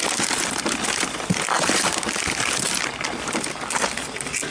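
Plastic soft-lure bags crinkling and rustling as hands rummage through a tackle box. The crackling is dense for the first three seconds, then thins to scattered crinkles.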